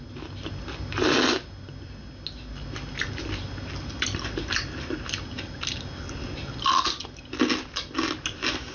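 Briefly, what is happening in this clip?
Someone eating tomato ramen: chewing and small clicking mouth and utensil noises.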